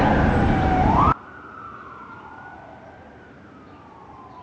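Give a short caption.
Ambulance siren wailing in slow sweeps that slide down and back up in pitch.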